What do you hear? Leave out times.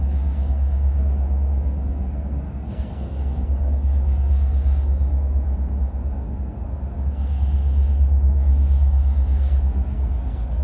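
Diesel locomotives running as a freight train approaches.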